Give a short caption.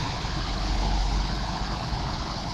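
City buses driving along a street, engine running steadily over tyre and traffic noise, in several short clips that cut off abruptly; the third clip is quieter, with one sharp click.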